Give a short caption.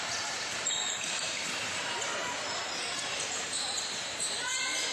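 Basketball game in a gymnasium: a basketball bouncing on the hardwood floor, short squeaks from sneakers, and players and spectators calling out, all echoing in the large hall.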